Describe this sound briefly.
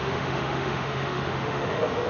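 An engine running steadily under outdoor background noise.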